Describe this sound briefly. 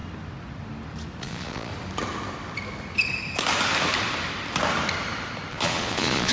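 Badminton rally.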